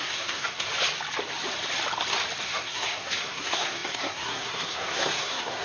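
Footsteps wading through shallow floodwater, with irregular splashes over a steady wash of water noise.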